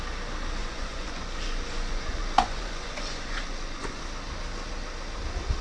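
Low steady rumble of an idling engine, with one sharp click about two and a half seconds in and a few fainter ticks after it.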